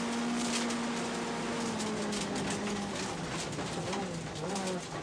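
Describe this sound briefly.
Rally car engine heard from inside the cabin, pulling hard on a gravel stage.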